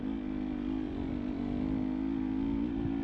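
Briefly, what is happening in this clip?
Vehicle engine running under way, its pitch rising and falling repeatedly as it speeds up and slows.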